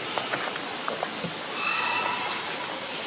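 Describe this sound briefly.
Forest insects droning steadily in a continuous high-pitched whine.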